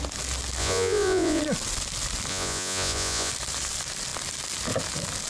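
Braising liquid in a large wok over a wood-fired earthen stove, simmering with a steady sizzle and hiss as a whole beef leg is lifted out of it. A short vocal sound about a second in and a single knock near the end.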